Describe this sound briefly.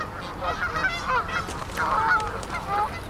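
A flock of Canada geese honking and calling, many short calls overlapping without a break.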